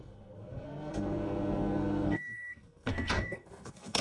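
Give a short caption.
Microwave oven sounds.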